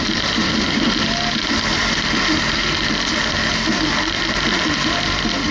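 Steady dense rattling and clicking with road noise from a vehicle driving along a sandy beach, heard from a camera mounted on its side.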